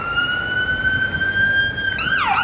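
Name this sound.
siren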